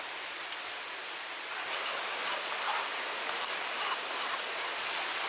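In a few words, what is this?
spoon and sieve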